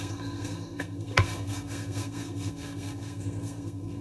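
Rolling pin rolling atta dough on a marble board: soft, repeated rubbing strokes over a steady low hum, with a sharp knock about one and a half seconds in.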